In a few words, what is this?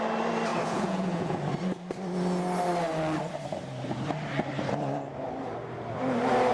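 race car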